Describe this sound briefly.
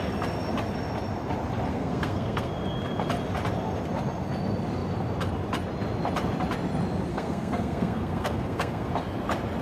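Rail-laden flatcars of a work train rolling past on a curve: a steady rumble of steel wheels on the track.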